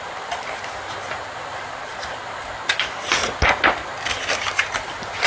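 Pages of a picture book being turned by hand: a few short paper rustles and flaps about three seconds in and another near the end, with quiet room tone before them.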